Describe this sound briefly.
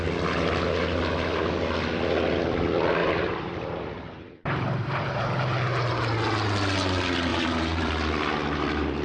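Supermarine Spitfire's V12 piston engine and propeller running loud as the plane flies past.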